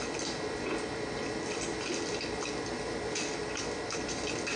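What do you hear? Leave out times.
Irregular soft wet clicks and squelches of a heap of sticky food being pressed by hand into a glass jar, heard through a TV's speaker over a faint steady hum.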